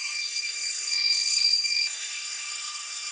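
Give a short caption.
1325 CNC wood router's spindle whining at speed as its bit cuts grooves into a wooden door panel, over the hiss of the bit chipping wood. The sound is steady but shifts abruptly several times.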